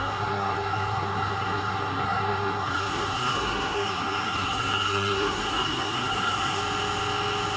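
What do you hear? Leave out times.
A valve refacing machine runs steadily with a motor hum and whine while a valve face is ground.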